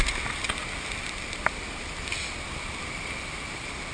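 A few handling knocks on the camera at the start, then a steady rushing background of surf and wind along the rocky shore.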